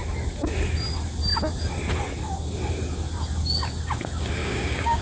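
Cornish cross chickens being caught inside a wooden coop: a few faint, sharp knocks and scuffles with scattered short, high calls.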